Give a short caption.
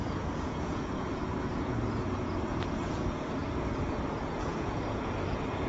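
Distant diesel freight locomotives laboring under load: a steady low rumble with a faint steady hum.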